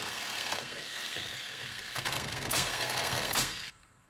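Roofing work on a wooden roof deck: a steady mechanical rattle and hiss of work noise, with two sharp strikes about a second apart near the end.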